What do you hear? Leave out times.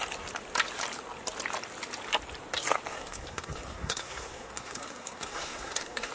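Hands rubbing and tossing raw pork belly chunks with coarse salt in a steel bowl: irregular wet squelches and slaps of meat against meat and metal.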